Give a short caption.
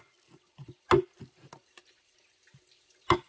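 A steel chisel being struck with a block of wood used as a mallet, cutting into a large tree stump.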